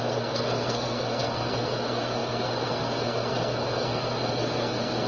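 Union Super 36 ceiling fan with a cast aluminum motor running on high speed: a steady rush of air from the spinning wood blades over a steady low hum.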